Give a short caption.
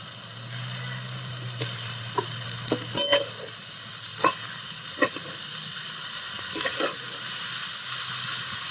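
Greens frying in hot mustard oil in a metal karai while being stirred with a metal spatula: a steady sizzle.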